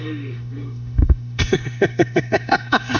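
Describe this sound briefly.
A man laughing in a quick run of short bursts, after a single low thump, over a steady low electrical hum.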